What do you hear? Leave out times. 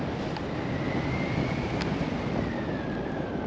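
Wind rushing over the microphone during a paraglider flight: a steady low rumble of air noise.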